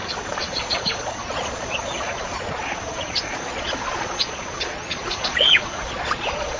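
Wild birds chirping and calling at intervals over a steady outdoor hiss, with one louder whistled call falling in pitch about five and a half seconds in.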